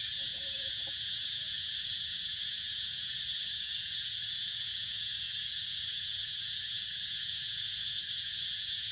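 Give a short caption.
Steady, high-pitched drone of a chorus of insects, running without a break.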